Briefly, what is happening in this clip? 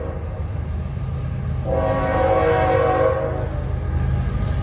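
Union Pacific diesel freight locomotives approaching, the lead unit sounding its horn in four blasts with the third short, the long-long-short-long grade-crossing signal. After the horn, the engines' low rumble and the rail noise of the train grow steadily louder as it draws close.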